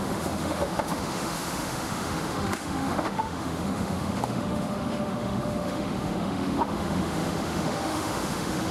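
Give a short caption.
Long-reach demolition excavator running steadily, its engine and hydraulics working the demolition jaws on a building wall, with a few scattered small knocks and cracks.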